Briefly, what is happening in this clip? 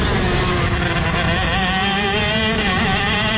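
Two-stroke shifter kart engine heard onboard.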